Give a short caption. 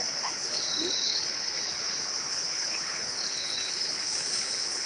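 Insects calling in a steady high-pitched chorus.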